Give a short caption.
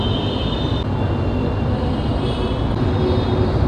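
Steady background noise with a low hum running throughout; faint high tones come and go over it.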